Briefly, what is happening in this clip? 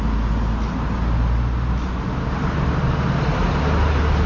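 Road traffic on a busy multi-lane road.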